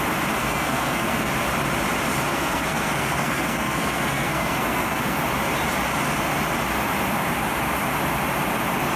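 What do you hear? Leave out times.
Airliner cabin in flight: steady, loud engine and airflow noise.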